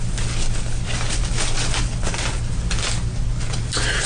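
Small plastic bag of spare propeller blades crinkling and rustling in irregular bursts as it is handled and opened.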